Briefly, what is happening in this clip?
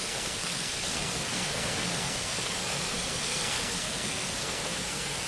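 Steady rushing noise of a high-flame gas wok burner with noodles sizzling in the wok, played backwards.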